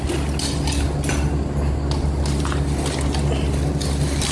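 A few light knocks and handling clicks from tools being handled, over a steady low background hum.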